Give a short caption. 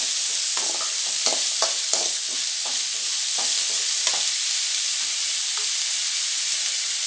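Chopped onions hitting hot oil with a loud sizzle, settling into a steady frying hiss as they sauté with fennel seeds in a metal kadai.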